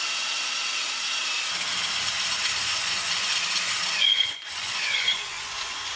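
Cordless drill running under load, drilling into a metal intake flange clamped in a bench vise. A steady whir, with a brief squeal of the bit about four seconds in, cutting off suddenly near the end.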